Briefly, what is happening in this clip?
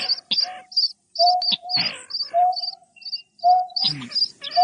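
Recorded calls of greater painted-snipe and a rail playing together as a bird-lure track.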